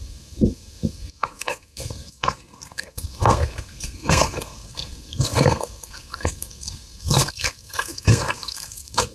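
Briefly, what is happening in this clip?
Chopsticks stirring jjajangmyeon noodles through thick black bean sauce in a bowl.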